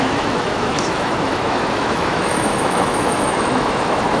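Steady city street ambience, mostly the even noise of road traffic.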